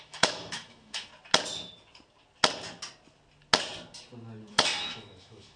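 Maruzen Walther P99 gas blowback airsoft pistol fired shot after shot through a chronograph with 0.2 g BBs, about one sharp shot a second, six in all.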